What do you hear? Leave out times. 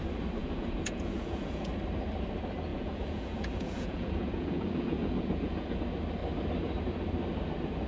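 Freight train of covered hopper cars passing on the rails, with a steady rumble of wheels on track and a few sharp clicks.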